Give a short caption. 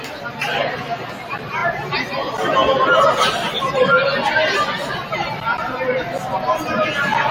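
Indistinct chatter of many voices echoing in a school gymnasium, with no single voice standing out.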